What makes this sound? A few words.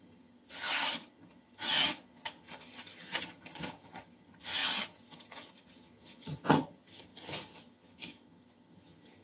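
knife sharpening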